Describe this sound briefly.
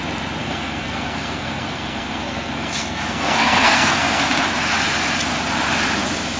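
A fire engine's engine running steadily to drive the pump, under the hiss of a hose stream spraying water onto a burning car.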